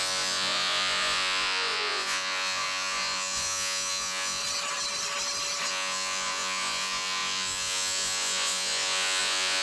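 Angle grinder running with a steady whine, its disc grinding the metal rim of a manhole cover with a hiss. The motor's pitch sags briefly about one and a half seconds in, then holds steady again.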